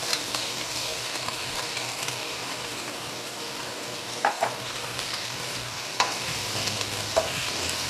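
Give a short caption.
Bell pepper, garlic, chili and eggplant strips sizzling in hot oil in a nonstick wok.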